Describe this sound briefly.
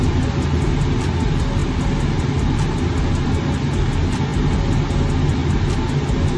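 Steady low background noise with a faint steady hum, level and unchanging throughout, with no distinct sounds standing out.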